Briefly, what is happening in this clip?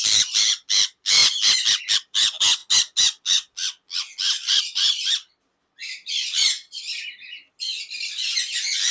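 Conures squawking.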